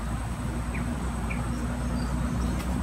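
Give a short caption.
Steady high-pitched insect drone over a steady low rumble, with a few faint short chirps scattered through.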